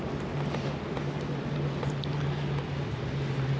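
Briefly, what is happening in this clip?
Steady wind buffeting the microphone, with the rolling rumble of bicycle tyres on brick paving and a steady low hum.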